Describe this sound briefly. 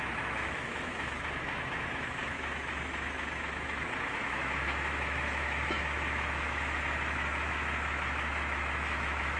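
Forklift engine running steadily.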